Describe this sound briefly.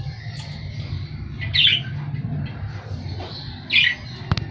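Budgerigars calling.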